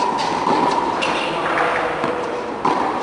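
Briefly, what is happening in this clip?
Tennis rally on an indoor hard court.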